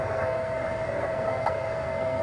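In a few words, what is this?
wire clip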